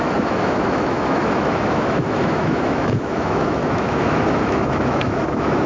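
Steady rushing roar of a wildfire burning through pine trees and brush.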